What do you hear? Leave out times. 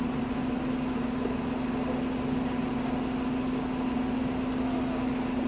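A 2011 New Flyer C40LF CNG transit bus idling at a stop, giving off a steady, even hum.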